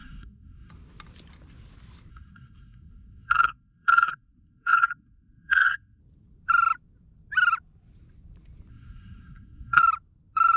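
Duck call blown in quacks like a mallard hen: six short, loud quacks, each dipping slightly in pitch, then a pause and two more quacks near the end.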